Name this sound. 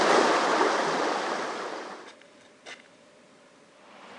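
stream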